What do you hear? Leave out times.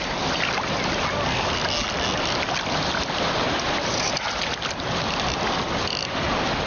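Steady rush of wind on the microphone over sea water lapping in the shallows.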